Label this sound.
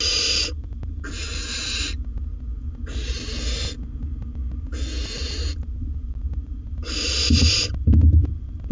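barn owl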